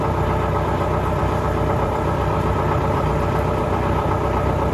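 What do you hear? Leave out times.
An engine idling steadily, a constant even drone with no revving, with faint voices and the odd clank of work in the background.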